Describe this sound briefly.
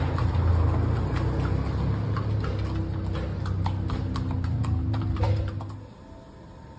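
Horses' hooves clip-clopping on a paved street as several ridden horses walk past, a quick uneven run of hoof strikes over a low steady hum.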